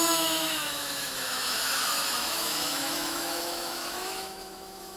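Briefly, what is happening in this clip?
450-size quadcopter's electric motors and propellers whining as it flies low past overhead, the pitch sliding up and down with throttle.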